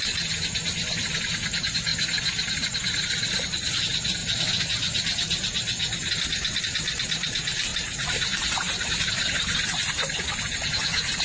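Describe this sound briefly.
Night chorus of small calling animals.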